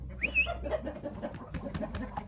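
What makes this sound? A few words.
rooster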